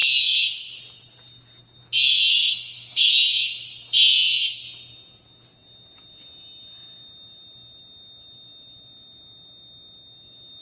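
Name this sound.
fire alarm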